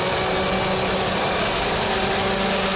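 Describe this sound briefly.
Hovercraft's engine and rear propeller fan running close by: a steady drone over a loud rush of air.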